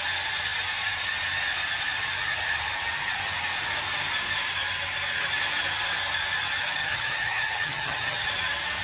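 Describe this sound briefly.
Hurricane Spin Scrubber's electric motor running with a steady whir and low hum, its spinning brush head scrubbing ceramic shower wall tile.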